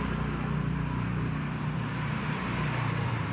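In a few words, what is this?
motor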